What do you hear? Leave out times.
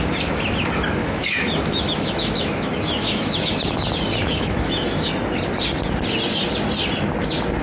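A flock of five-week-old chicks (Barred Plymouth Rocks, Golden Buffs and Easter Eggers) peeping constantly, many short high peeps overlapping.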